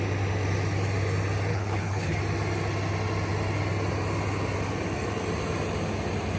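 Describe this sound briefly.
Shantui crawler bulldozer's diesel engine running under load as it pushes a pile of soil.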